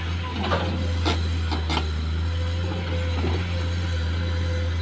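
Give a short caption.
Komatsu PC210 hydraulic excavator's diesel engine running steadily under working load.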